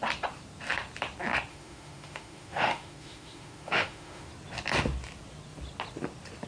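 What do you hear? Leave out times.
Kitchen knife cutting through and scraping the flesh of a raw pumpkin.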